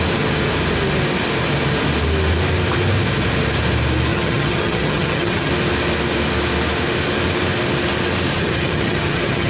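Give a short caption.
Cabin noise inside a LiAZ 6213.21 articulated city bus: a steady hiss of fans and engine with a constant hum.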